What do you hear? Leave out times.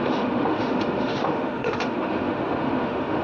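Scissors snipping through the string and the dry, charred banana-leaf wrapping of a baked fish parcel.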